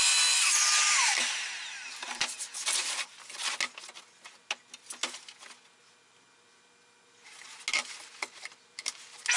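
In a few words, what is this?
track saw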